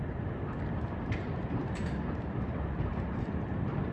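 Outdoor ambience over a rail yard: a steady low rumble of distant trains and town traffic, with two faint clicks about a second and two seconds in.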